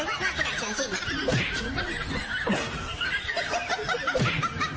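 Person laughing, on and off in quick repeated fits, stopping abruptly near the end.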